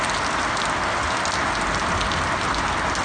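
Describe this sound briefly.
Steady rain falling.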